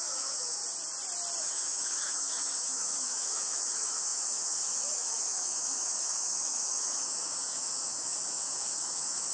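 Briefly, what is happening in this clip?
A chorus of cicadas shrilling in a steady, high-pitched, unbroken drone.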